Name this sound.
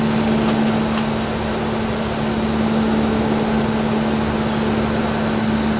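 insects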